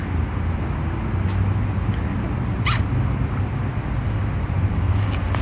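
A newborn wolf pup gives one brief high squeak that falls in pitch about halfway through, while it nurses. Steady low background noise runs underneath.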